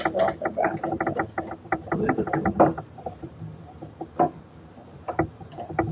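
Rapid small clicks and scrapes of screwdrivers working tiny screws in the plastic shell of an electric unicycle. They come thick and fast for about three seconds, then thin out to a few scattered clicks.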